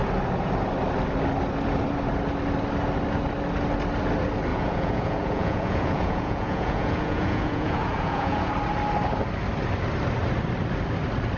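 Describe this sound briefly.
Steady road and engine noise inside a car cruising on a highway, with a faint engine tone holding nearly level underneath.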